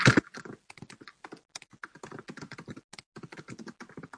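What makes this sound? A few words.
keyboard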